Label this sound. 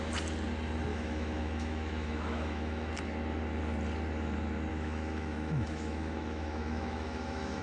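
motor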